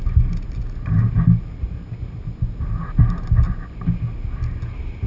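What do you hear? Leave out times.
Lifted rock-crawling truck's engine revving in short, irregular bursts as it works over boulders.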